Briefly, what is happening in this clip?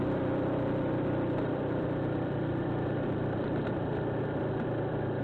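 Motorcycle engine running steadily under way.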